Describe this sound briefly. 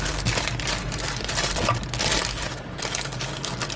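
Thin plastic sleeve crinkling and rustling in irregular crackles as a power bank is handled and slipped out of it, with a couple of sharper snaps.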